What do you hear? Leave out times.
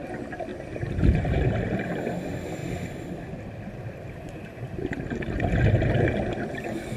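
Scuba breathing through a regulator, heard underwater.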